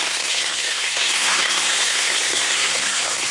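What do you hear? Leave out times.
Crumbed chicken wings deep-frying in lard in a wok: a steady, loud sizzle of hot fat.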